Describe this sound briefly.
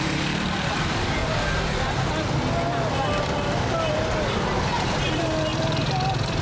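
Road traffic beside a walking crowd.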